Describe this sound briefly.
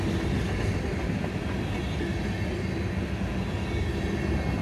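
Long freight train rolling past at close range: a continuous rumble and clatter of steel wheels on the rails as covered hoppers and tank cars go by, with a few thin squealing tones from the wheels.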